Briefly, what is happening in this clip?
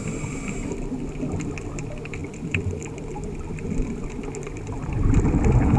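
Scuba diver's regulator underwater.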